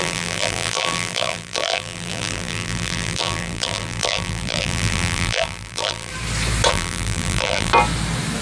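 Metal spatula scraping and clanking against a metal wok in a dozen or so irregular strokes as chopped pork is stir-fried, with the pork sizzling in the oil between strokes.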